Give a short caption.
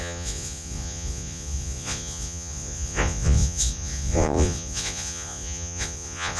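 Handling noises of .22 LR subsonic cartridges being loaded into a pistol magazine: small scattered clicks.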